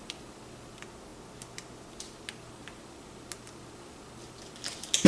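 A few faint ticks, then near the end a quick cluster of loud thumps as a large wooden-framed stretched canvas is set back down flat on the table after being tilted.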